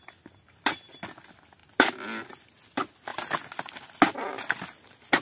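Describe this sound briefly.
Long-handled steel pruning chisel chopping into the fibrous frond bases of an oil palm.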